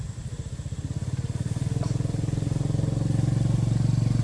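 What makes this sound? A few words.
vehicle engine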